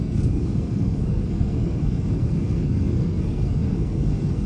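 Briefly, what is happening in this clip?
Steady low rumble inside the cabin of a Boeing 737-900ER on approach with its flaps extended: the sound of its CFM56-7B engines and the airflow past the fuselage and wing, even in loudness throughout.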